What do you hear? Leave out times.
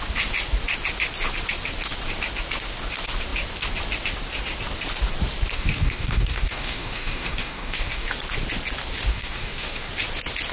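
A guinea pig and a budgie eating lettuce: faint, quick, crisp crunching and nibbling clicks.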